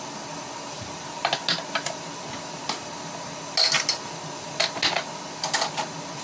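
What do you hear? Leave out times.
Chicken broth heating in a wok toward a simmer: scattered sharp pops and ticks as bubbles break through the foam.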